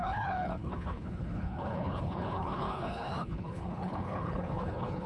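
A flock of chickens clucking and calling over one another as they feed, many birds at once, over a low steady hum.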